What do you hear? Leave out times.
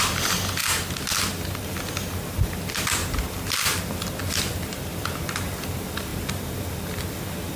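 Plastic 3x3 Rubik's cube clicking as its layers are turned by hand, in irregular clusters of quick clicks with short pauses between.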